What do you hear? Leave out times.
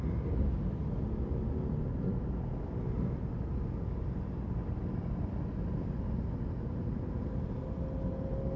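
Motorcycle riding through city traffic, heard from the bike itself: a steady engine and wind rumble, with the engines of the surrounding bikes in the group.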